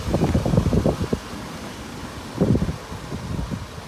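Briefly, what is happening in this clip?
Wind buffeting a phone microphone.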